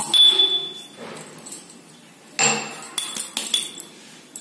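Steel pestle striking and scraping in a small stainless-steel mortar, crushing green cardamom with sugar: metallic clinks with a ringing tone. A few strokes come right at the start, one louder clink a little past halfway, then several lighter ones.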